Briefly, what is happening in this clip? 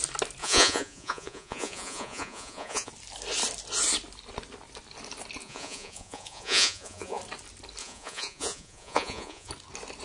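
Close-miked biting and chewing of salmon nigiri sushi.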